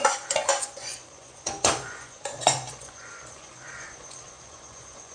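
Steel spoon scraping and tapping against a stainless-steel bowl and pan as paste is knocked out: a quick run of metal clinks in the first second, then two louder knocks at about two seconds and just under three seconds.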